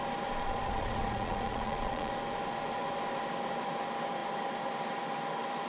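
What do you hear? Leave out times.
Hobby battery charger's cooling fan running steadily with a whine, while about 85 W flows through the charger from the 18V battery.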